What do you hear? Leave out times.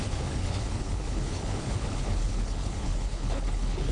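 Steady low rumble of a car's engine and tyres on a snow-covered road, heard inside the cabin.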